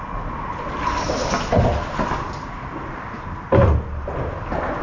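Two dull, hollow thumps on a fiberglass bass boat, about two seconds apart.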